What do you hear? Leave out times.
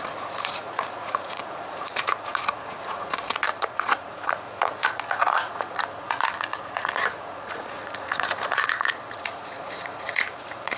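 Masking tape being peeled off the top of a small plastic cup: many short crackles and tearing snaps, with the thin plastic crinkling under gloved fingers.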